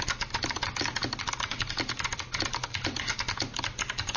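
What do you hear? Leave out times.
Fast, continuous typing on mechanical keyboards in a switch sound test.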